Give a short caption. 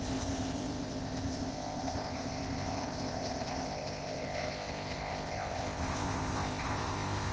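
Engine of a small tube-frame off-road buggy running at a steady pace while driving over snow.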